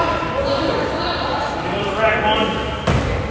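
People talking in a gym, with a basketball bouncing on the hardwood court; one sharp bounce comes about two and a half seconds in.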